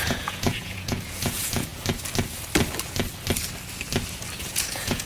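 Footsteps crunching and rustling through pine straw and leaf-litter mulch, in quick irregular steps.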